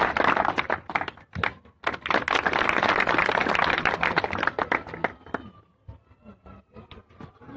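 Onlookers clapping and applauding in two bursts: the first fades about half a second in, the second starts again a second later and dies away near the end.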